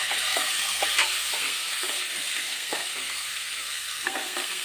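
Chopped ginger, garlic and chili sizzling steadily in hot ghee and dalda in a nonstick kadai. A spatula stirring them gives short, irregular clicks and scrapes against the pan.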